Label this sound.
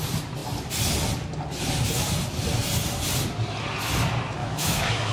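flame jets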